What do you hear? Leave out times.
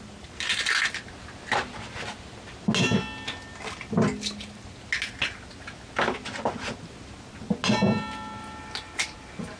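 Eggs being cracked one after another against the rim of a stainless steel mixing bowl: about a dozen sharp taps, a few of them leaving the metal bowl ringing briefly.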